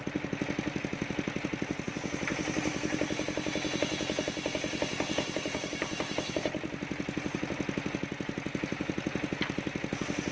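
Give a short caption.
Table-mounted circular saw ripping waru wood boards, its drive engine running steadily. The cutting sound shifts several times as boards go through the blade.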